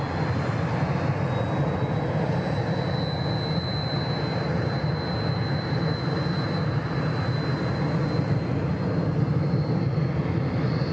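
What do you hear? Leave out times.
Twin turboprop engines of a North American OV-10 Bronco at power for takeoff: a steady propeller drone.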